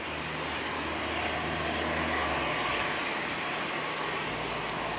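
Boeing 737-800's CFM56-7B jet engines running on the runway: a steady rushing noise, strongest in the upper middle, with a low hum underneath that drops out about halfway through.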